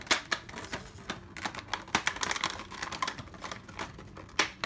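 Clear plastic packaging crinkling and crackling as hands handle and pull at it, an irregular run of sharp crackles several times a second.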